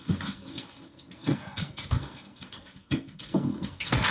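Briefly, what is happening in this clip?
Shower water splashing and spattering in a small shower stall, irregular and broken by knocks.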